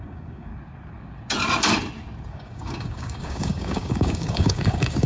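A loud clatter about one and a half seconds in, then galloping hoofbeats in arena dirt as horses chase a running steer in a team-roping run.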